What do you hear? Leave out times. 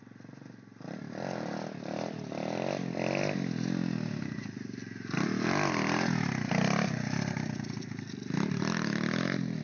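125cc pitbike's single-cylinder engine revving up and easing off over and over as it is ridden on the back wheel.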